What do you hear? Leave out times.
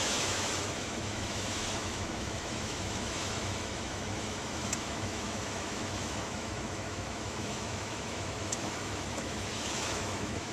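Hurricane wind and driving heavy rain, a loud steady rushing with gusts buffeting the microphone.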